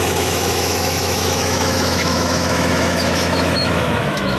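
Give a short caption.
Caterpillar D6R XL bulldozer's diesel engine running under load.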